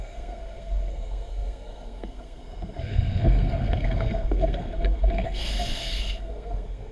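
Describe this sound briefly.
Scuba diver breathing through a regulator underwater.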